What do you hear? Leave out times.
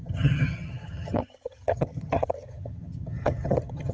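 Scraping, rustling and clicking as hands fish a car's oxygen-sensor wire through the engine bay.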